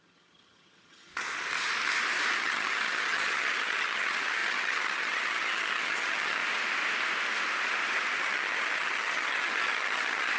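Audience applauding. It breaks out suddenly about a second in, holds steady, and cuts off abruptly near the end.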